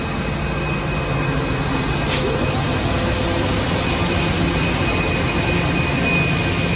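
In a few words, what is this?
freight train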